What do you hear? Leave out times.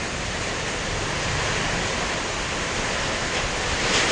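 Heavy tropical-storm rain pouring steadily, with gusts of wind.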